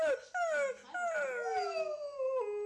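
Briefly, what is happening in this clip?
Alaskan malamute howling: a run of short howls that each fall in pitch.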